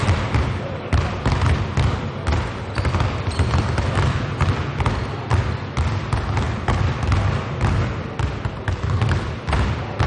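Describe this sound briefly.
Several basketballs being dribbled at once on a hardwood gym floor, each player bouncing two balls: a dense, continuous patter of overlapping bounces, with a few short high squeaks now and then.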